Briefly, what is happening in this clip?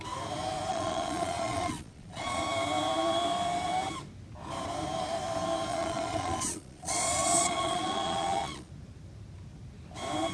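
Motor and gears of a 1975 Tyco Alco Century HO model locomotive whining as it runs back and forth on a test track.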